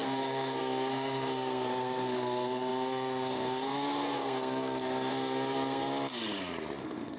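Echo two-stroke string trimmer revving at full throttle, loud and steady, then let off about six seconds in so the engine winds down, with a short blip of the throttle near the end. With the clogged exhaust spark arrestor screen removed, the engine reaches full throttle.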